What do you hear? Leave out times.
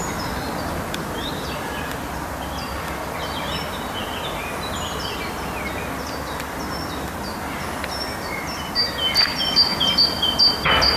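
Several songbirds singing and calling, faint over a steady background hiss.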